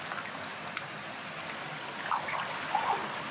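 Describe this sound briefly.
Moving river water trickling and lapping among shoreline rocks, a steady wash dotted with small clicks and splashes.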